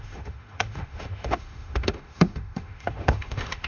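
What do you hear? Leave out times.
Irregular clicks and knocks of plastic steering-column trim and a rubber ignition-lock boot being handled and worked into place behind a steering wheel.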